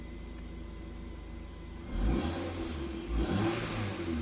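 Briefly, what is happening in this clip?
Toyota MR2 Turbo's 3S-GTE turbocharged four-cylinder idling steadily, heard from inside the cabin.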